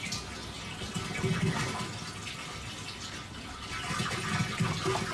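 Liquid bleach pouring in a steady stream from a plastic jug into a plastic barrel about half full of water, splashing into the water.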